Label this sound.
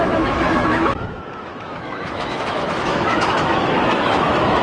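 roller coaster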